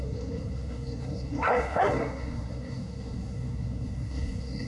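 Airedale terrier barking twice in quick succession, two short, loud barks.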